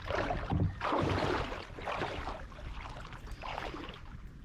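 Feet wading through shallow river water beside a kayak: three bursts of splashing and sloshing, the middle one the longest and loudest.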